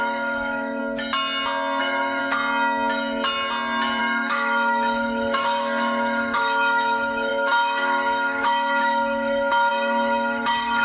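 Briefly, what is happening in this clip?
Full peal of three swinging bronze church bells from the Felczyński foundry (about 150, 260 and 420 kg, struck notes F-sharp, C-sharp and B-flat), their clappers striking in a steady, overlapping jumble with each stroke ringing on. The ringing starts suddenly at full strength.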